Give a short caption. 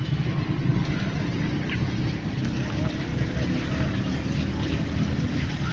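Distant GEU 20 diesel-electric locomotive engine running, a steady low hum.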